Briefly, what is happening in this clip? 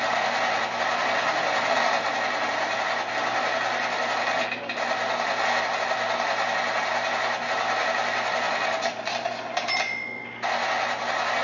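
Continuous rapid clatter of a ticker-tape machine, played back as the installation's soundtrack in time with the projected mouse's scratching.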